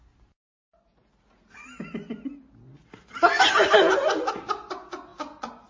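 People laughing: a higher wavering giggle about one and a half seconds in, then loud laughter in quick repeated bursts from about three seconds in.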